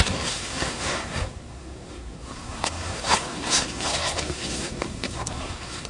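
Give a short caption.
Cotton candy being bitten and chewed, with crisp crackling bites.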